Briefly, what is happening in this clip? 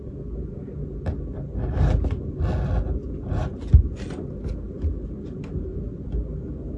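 An edge beveler shaving the edge of dyed veg-tan leather: short scraping strokes at uneven intervals.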